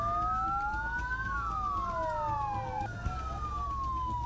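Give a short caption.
Emergency vehicle sirens wailing over a low engine rumble.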